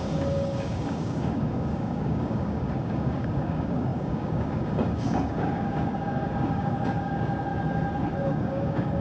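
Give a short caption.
Hanshin 5500-series electric commuter train running on the track, heard from inside the front of the car: a steady rumble of wheels on rails with a few wheel clicks.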